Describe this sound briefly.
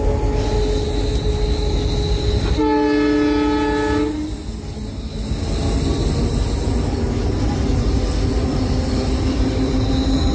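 Air horn of an EMD GT46PAC (WDP4) diesel-electric locomotive, heard from inside the cab.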